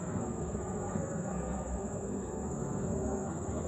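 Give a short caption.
A steady high-pitched insect trill runs throughout.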